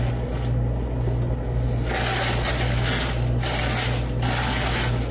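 Packaging being rustled and crinkled by hand as a gift box is unwrapped, in several short bursts starting about one and a half seconds in, over a steady low hum.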